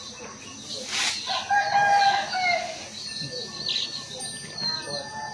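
A rooster crowing once, its long held note about one and a half seconds in, with small birds chirping.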